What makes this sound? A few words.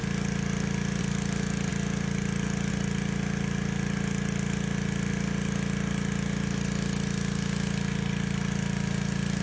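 pressure washer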